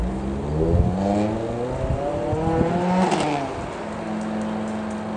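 A road vehicle's engine rises in pitch as it accelerates past, peaks about three seconds in, then drops away. The steady drone of the Piper PA-28-180 Cherokee's single piston engine and propeller continues behind it.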